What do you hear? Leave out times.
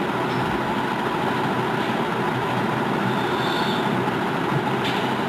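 Steady background noise, an even hiss and rumble that holds at one level with no distinct events.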